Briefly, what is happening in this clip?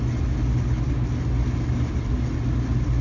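Steady low hum, as of a motor or engine running in the background, holding level throughout; the stirring of the epoxy adds no distinct sound.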